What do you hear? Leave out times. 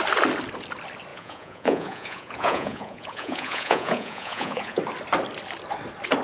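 Water sloshing and splashing against the side of an aluminium boat as a hooked fish thrashes at the surface and is lifted out by the line.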